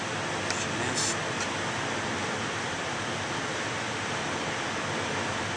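Steady rushing noise of kitchen ventilation, with a few faint light ticks about a second in as the knife works along the quail carcass.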